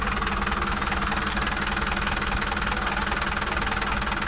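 An engine running steadily at an even idle, with a fast, even chugging.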